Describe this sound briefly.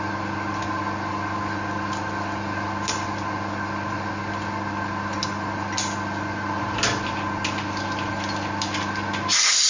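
Milling machine running steadily with a drill bit in its chuck, a hum with several fixed tones broken by a few sharp clicks.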